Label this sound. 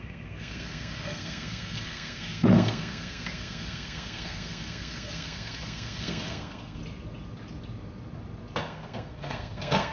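water tap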